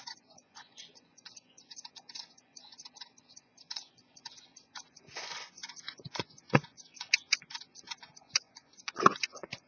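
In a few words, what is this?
pocket watch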